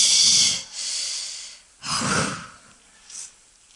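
A woman breathing heavily into a close handheld microphone while weeping. There is a long exhale at the start, then a second, shorter breath about two seconds in.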